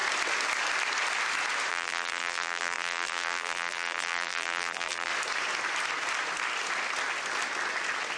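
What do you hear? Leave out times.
Audience applauding.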